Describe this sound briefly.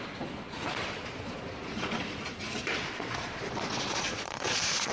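Paper flyers rustling and scraping as they are slid into the slots of sheet-metal apartment mailboxes, in several separate rustles with small clicks from the metal.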